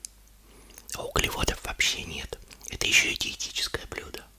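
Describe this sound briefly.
A man whispering close to the microphone, reading out a food package label in three short phrases with pauses between them.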